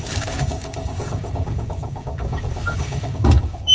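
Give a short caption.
Wood burning in a boiler firebox, crackling with scattered pops and a few sharp snaps over a steady low rumble.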